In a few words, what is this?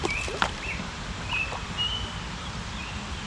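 bird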